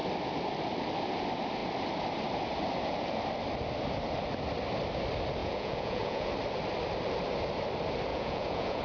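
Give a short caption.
Muddy flash-flood water surging down a dry desert streambed: a steady, loud rush of churning water.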